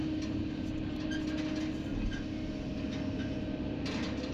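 Kobelco SK200 hydraulic excavator's diesel engine and hydraulics working under load, heard from inside the cab as the bucket digs and lifts a load of soil. A steady hum and rumble, with a few light rattles near the end.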